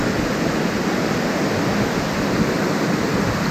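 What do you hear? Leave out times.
Steady rush of flowing water, an even hiss with no rhythm.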